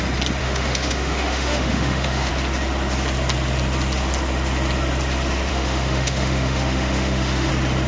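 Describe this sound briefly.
Steady low drone of heavy engines running, the fire engines at a building fire, with scattered faint crackles over it.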